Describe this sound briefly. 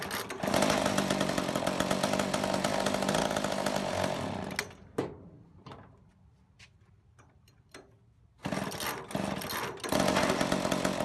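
McCulloch Mac 10-10 two-stroke chainsaw pull-started warm without choke.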